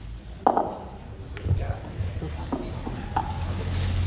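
A brief murmured voice followed by a few light knocks and rustles of people moving about, over a low steady hum.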